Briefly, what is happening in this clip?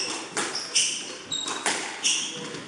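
Squash rally: a run of sharp smacks as the ball is struck by rackets and hits the court walls, with short squeaks from shoes on the wooden court floor between the hits.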